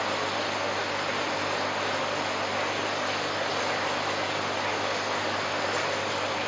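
Steady rushing of aquarium water from the tank's filter and airstone aeration, with a low steady hum underneath.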